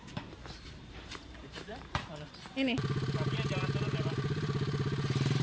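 Scattered light clicks and knocks. Then, about two and a half seconds in, a small quad-bike (ATV) engine comes in abruptly and runs loudly and steadily with a fast, even throb.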